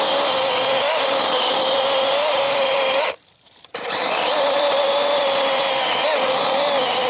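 DeWalt 20V MAX XR 12-inch cordless electric chainsaw running at full speed, its chain cutting through the trunk of a small living tree at stump height. It gives a steady high whine. About three seconds in it stops for about half a second, then starts again and keeps cutting.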